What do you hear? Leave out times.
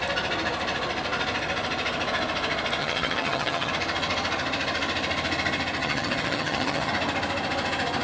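Steady, rapid mechanical clatter, like a small motor running.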